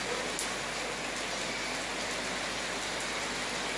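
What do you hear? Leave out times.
Heavy rain falling steadily: an even hiss, broken by a few sharp ticks.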